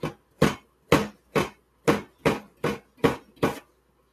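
Kitchen knife chopping papaya on a cutting board: a steady run of sharp knocks, about two to three a second, that stops a little after three seconds in.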